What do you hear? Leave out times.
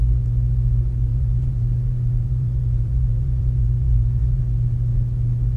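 A steady low electrical hum with no other sound, even throughout.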